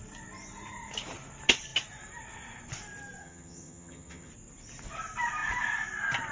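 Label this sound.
rooster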